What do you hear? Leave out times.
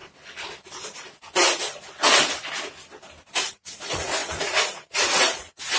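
Long latex modelling balloons being twisted and bent by hand: a busy, irregular run of rubber squeaks and rubbing, rubber on rubber.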